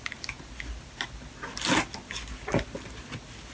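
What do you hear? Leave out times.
Packing tape on a cardboard box being cut with scissors and the box flaps pulled open: scattered scraping, crackling and tearing noises with small clicks.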